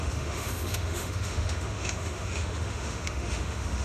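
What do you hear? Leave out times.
Chewing crisp salad leaves.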